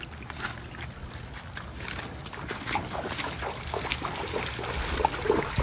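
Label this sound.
water splashing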